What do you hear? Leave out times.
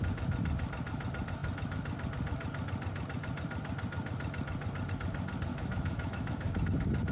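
Walking tractor's single-cylinder diesel engine running steadily while pulling a loaded trailer. Near the two-thirds mark it becomes closer and sharper, a fast, even pulsing chug.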